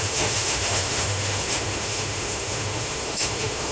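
Steady low background hiss of room tone, with one short click about three and a half seconds in.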